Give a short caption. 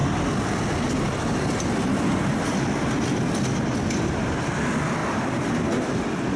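A tram running on its rails through city traffic, a steady rumbling ride noise.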